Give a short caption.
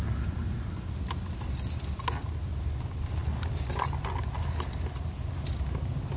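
Metal chain fish stringer and its snap clips clinking and rattling in scattered light clicks as it is handled with bowfin hanging on it, over a steady low rumble.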